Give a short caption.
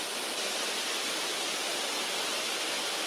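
A steady, even rushing hiss, strongest in the upper range, with no distinct events or changes.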